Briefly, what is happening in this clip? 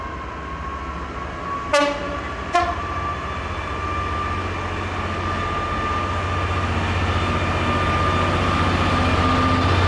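A Class 66 diesel locomotive hauling a container freight train approaches and passes, its engine note rising slowly and growing steadily louder.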